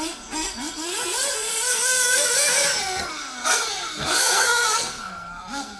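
Radio-controlled off-road car's motor revving up and down over and over as the car accelerates and slows around the track, with a high hiss that swells and fades.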